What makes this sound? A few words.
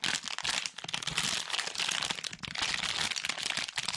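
plastic bag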